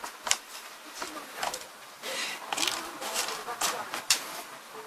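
Light handling sounds on a workbench: scattered small clicks and taps as tools are moved about, with a brief rustle about two seconds in.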